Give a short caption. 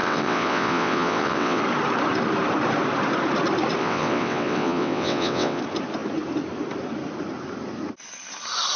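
5-inch gauge live-steam model of a Dholpur locomotive running along the track: a steady rumbling rush of wheels and motion with scattered light clicks.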